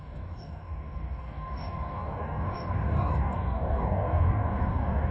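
Twin turbofan engines of an Airbus A320neo-family airliner climbing overhead: a jet roar that grows steadily louder as it approaches, with a steady high whine running through it. Small high bird chirps sound now and then over the top.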